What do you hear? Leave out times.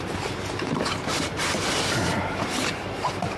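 Cardboard packaging being handled: paper and card rustling and sliding as the inner box comes out of its sleeve, with a few light taps and clicks.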